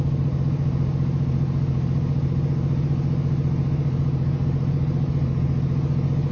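An engine running steadily at idle: a loud, even low hum with a fast, regular pulse.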